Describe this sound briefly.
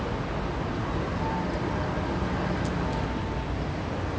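City street traffic noise: a steady roar of road vehicles passing.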